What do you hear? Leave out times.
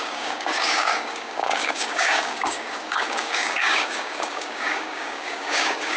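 A pug growling in short, irregular bursts as it bites and tugs at a sneaker in rough play, with a few sharp knocks mixed in.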